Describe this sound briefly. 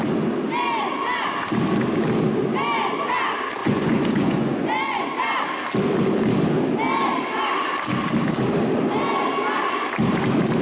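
Supporters in an indoor sports hall beating a drum in a steady rhythm, with voices chanting in time, echoing in the hall.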